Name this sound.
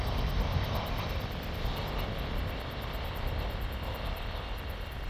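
jet airliner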